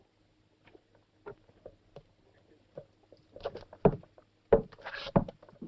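Scattered footsteps and light knocks, faint at first, with a run of louder, sharper steps and scuffs from about three to five seconds in, over a faint steady low hum.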